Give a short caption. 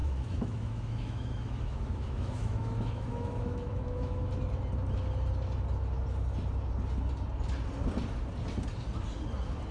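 City bus heard from inside the passenger cabin: the engine idles steadily while the bus is stopped.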